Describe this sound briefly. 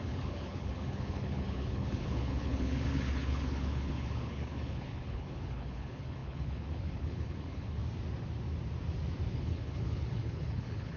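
Metra bilevel commuter cars rolling past on elevated track.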